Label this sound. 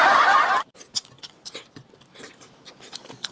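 chewing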